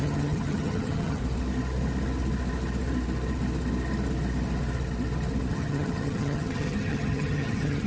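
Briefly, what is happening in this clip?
Boat motor running steadily under way.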